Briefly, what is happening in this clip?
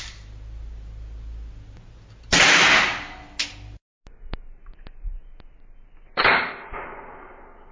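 Pieper-Bayard Mle 1909 .22 LR carbine being worked and fired.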